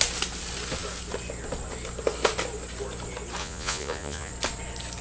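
Scattered light taps and clicks of cardboard trading-card boxes being handled and set down on a table, over a steady low electrical hum.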